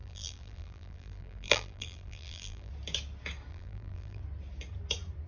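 Grated zucchini and chopped herbs being mixed by hand in a mixing bowl: a soft rustle of the mixture with scattered clicks and knocks against the bowl, the sharpest about one and a half seconds in. A steady low hum runs underneath.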